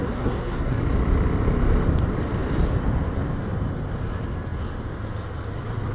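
KTM 390 Adventure's single-cylinder engine running steadily on the move at about 35 to 45 km/h, mixed with wind noise on the microphone.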